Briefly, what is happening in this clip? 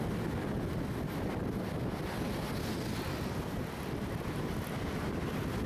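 Engine and road noise from a vehicle moving through city traffic.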